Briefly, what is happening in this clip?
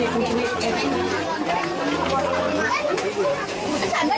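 A crowd of people talking at once: many overlapping voices in a continuous chatter, with a faint steady low hum underneath.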